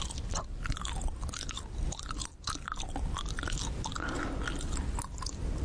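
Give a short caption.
Gum being chewed close to the microphone: irregular wet clicks and smacks.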